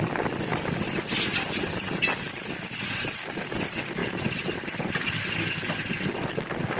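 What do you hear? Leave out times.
Wind buffeting the microphone over a steady hum of engines and traffic, with a few faint knocks and scrapes of metal.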